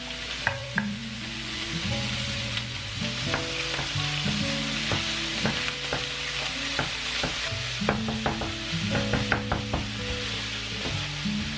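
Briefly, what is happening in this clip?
Minced meat sizzling in a frying pan while a wooden spatula stirs and breaks it up, with irregular sharp taps and scrapes of the spatula against the pan.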